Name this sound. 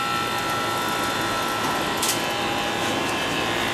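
AC compressor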